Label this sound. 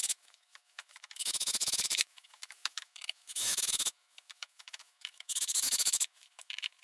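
cordless drill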